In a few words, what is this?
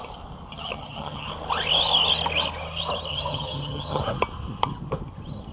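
RC truck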